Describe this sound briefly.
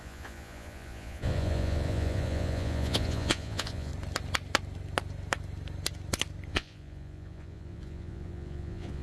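A car rolling slowly while its tyre crushes objects, with a steady low engine hum under repeated sharp cracks and crunches.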